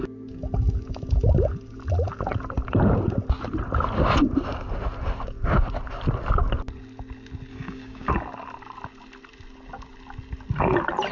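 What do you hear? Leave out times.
Underwater sound picked up through an action camera's waterproof housing: irregular gurgling and sloshing of water against it, over a faint steady hum.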